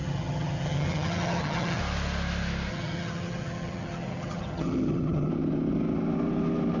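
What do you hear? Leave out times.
Honda CR250R two-stroke single-cylinder dirt bike engine running under the rider, heard from on board.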